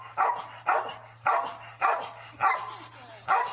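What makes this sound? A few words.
dog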